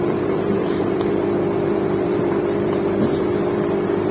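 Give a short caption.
A steady electrical hum with one constant tone.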